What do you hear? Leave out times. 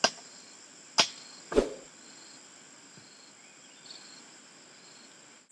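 A few sharp knocks.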